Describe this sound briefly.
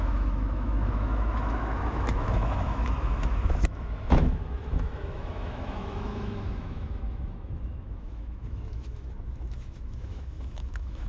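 Wind buffeting and road noise on the camera microphone while riding a Super Soco TC Max electric motorcycle, with a heavy low rumble.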